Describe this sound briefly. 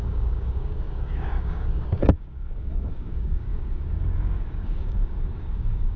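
Steady low wind rumble on the camera microphone over a motor scooter running along the road while riding.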